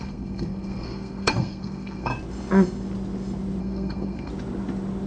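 Cutlery clinking and scraping on ceramic plates and a serving bowl of couscous, with one sharp clink about a second in and a few lighter taps, over a steady low hum.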